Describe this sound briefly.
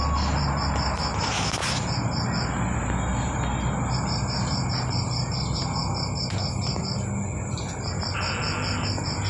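A cricket chirping in long trains of rapid, even pulses, repeated with short breaks.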